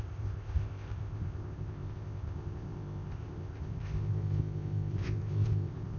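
Steady low background rumble, growing louder about three and a half seconds in, with a few faint soft clicks in the second half.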